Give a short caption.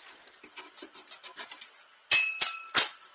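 Metal tools and small metal parts clinking and clanking while an old sheet-metal car horn is taken apart.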